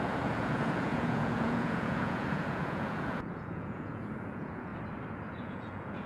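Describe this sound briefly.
Street traffic noise: a steady rush of passing vehicles.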